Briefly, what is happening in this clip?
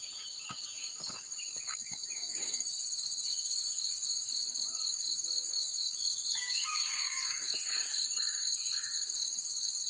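Steady chorus of tropical insects: a continuous high-pitched buzz with a fast, even pulse.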